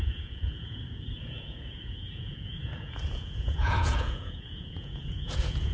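Frogs chorusing in the distance, a steady high-pitched trill, with wind rumbling on the microphone and a brief rustle about three and a half seconds in.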